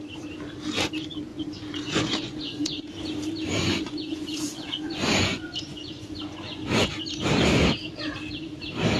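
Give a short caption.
Cows feeding and drinking from a water tub.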